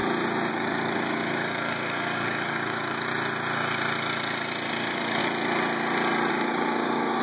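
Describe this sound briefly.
Toro Z Master Z400 zero-turn mower's engine idling steadily, running after its first start of the season.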